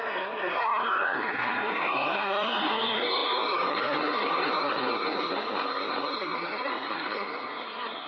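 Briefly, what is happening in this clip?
Bixler foam RC plane's electric pusher motor and propeller whining over rushing wind, picked up by the onboard camera.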